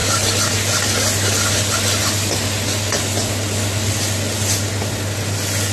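Spiced onion-tomato masala sizzling in mustard oil in an iron kadai while a metal spatula stirs and scrapes it, with a few sharp clicks of the spatula against the pan. The dry spices are frying down into a thick paste.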